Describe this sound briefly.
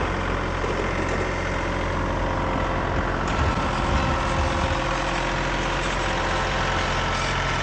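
John Deere 2038R compact tractor's three-cylinder diesel engine running steadily while it pushes snow with a rear box blade; the engine note shifts several times with load and throttle.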